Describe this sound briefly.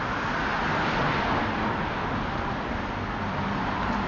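Street traffic: motor vehicles passing one after another, the sound swelling and fading several times.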